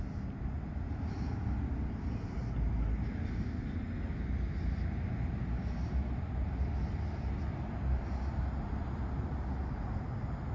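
Wind buffeting a phone microphone outdoors: a low rumble that rises and falls unevenly, over faint street ambience.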